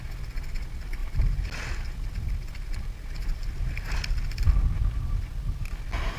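Knife blade scraping scales off a blue runner jack in a few short strokes, over a steady low rumble of wind and water.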